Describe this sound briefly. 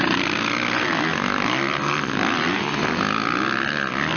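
Off-road motorcycle engines revving hard as dirt bikes accelerate and pass close by on a dirt track, their pitch rising and falling through the throttle and gear changes.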